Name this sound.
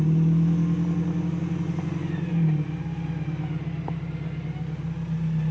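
engine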